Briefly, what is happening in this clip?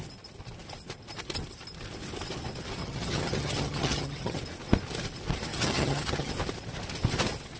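Ice-fishing tent fabric buffeted by wind.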